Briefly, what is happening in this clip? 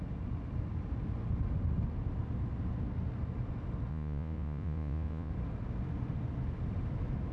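Road and wind noise from a moving vehicle: a steady low rumble.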